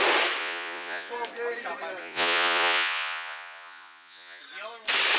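AK-47 rifle in 7.62×39 mm firing single aimed shots: the echo of one shot dies away at the start, then two more sharp cracks come about two and a half seconds apart, each followed by a short ringing echo.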